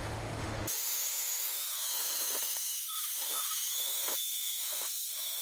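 Handheld angle grinder grinding the cut ends of a steel motorcycle frame tube straight, starting about half a second in. A steady high whine over the hiss of the grinding, its pitch wavering slightly as the disc bites.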